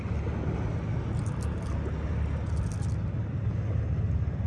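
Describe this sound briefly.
Sea waves washing steadily over shallow reef water, a deep, even rush.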